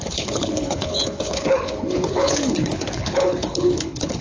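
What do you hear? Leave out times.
A flock of young racing pigeons cooing continuously, many low rolling coos overlapping, with scattered sharp clicks throughout.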